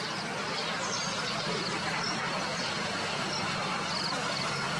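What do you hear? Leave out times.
Steady outdoor background noise: an even hiss with a low hum under it, and faint short high bird chirps scattered through it.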